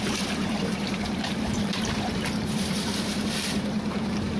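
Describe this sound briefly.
A boat's motor running steadily with a low hum, over a wash of water noise, with a few sharp clicks scattered through it.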